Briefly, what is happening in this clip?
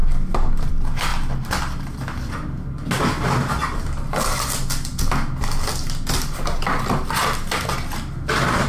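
Cardboard trading-card box and its packaging being opened and handled by hand: irregular crinkling, rustling and tearing of card and wrapper.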